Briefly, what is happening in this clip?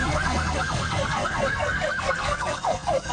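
Emergency-vehicle siren in yelp mode.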